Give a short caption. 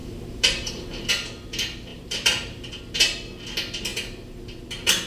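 Cordless drill-driver backing out trim screws.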